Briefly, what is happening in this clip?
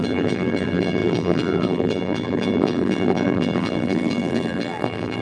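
Passenger cars of a train rolling steadily past a level crossing with rumble and rattle, while the crossing-signal bell rings rapidly and without a break.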